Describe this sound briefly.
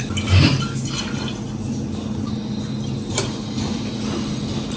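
Milk trickling and dripping faintly as it is poured from a steel pan into a glass bottle.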